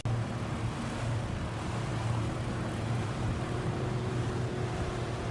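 Boat motor running steadily under way: a low engine hum under a continuous rush of noise.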